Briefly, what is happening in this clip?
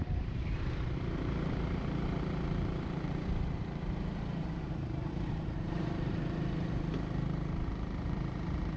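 Motorcycle engine running steadily as the bike rides along, heard close up from the pillion seat.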